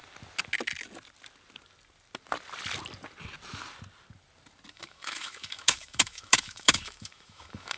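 Ice skimmer scooping slush and ice chips out of an ice-fishing hole: irregular sharp knocks and crunchy scrapes as the metal scoop hits the ice, with a cluster of louder knocks about five and a half to six and a half seconds in.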